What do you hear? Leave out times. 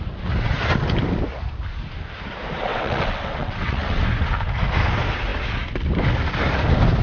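Wind rushing and buffeting over a GoPro microphone during a fast ski descent, a steady low rumble throughout.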